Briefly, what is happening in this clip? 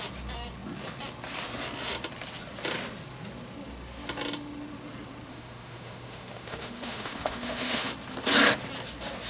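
Leather lace being drawn through the lace holes of a Rawlings baseball glove with a lacing needle.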